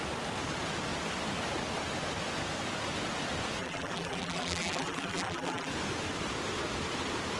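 Forest stream rushing over rock slabs and through a narrow channel in a small waterfall cascade: a loud, steady rush of whitewater close by.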